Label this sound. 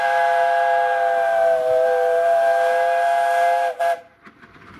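steam locomotive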